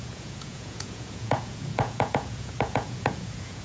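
Stylus tip tapping and clicking on a tablet's glass screen while writing by hand: about seven short, sharp taps in quick succession over a couple of seconds, starting about one and a half seconds in.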